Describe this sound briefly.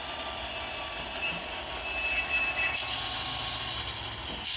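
Model locomotive chassis (Atlas Dash 8-40CW, HO scale) on a test run with its newly replaced motor: the motor and gear drive whir steadily as it travels along the track. The new motor is running well.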